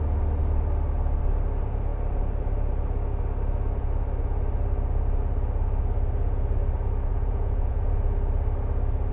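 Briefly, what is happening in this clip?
Single-engine light aircraft's piston engine and propeller droning steadily, heard from inside the cockpit.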